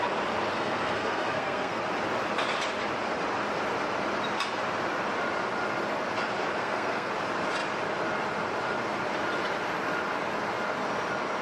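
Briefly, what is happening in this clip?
Jet airliner engines running.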